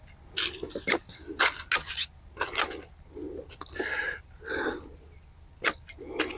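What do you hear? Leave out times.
Fig branch and leaves being cut and handled.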